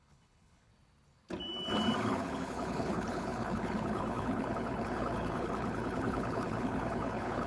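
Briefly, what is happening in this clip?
A short high beep.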